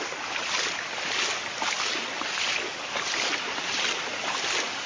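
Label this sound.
footsteps in water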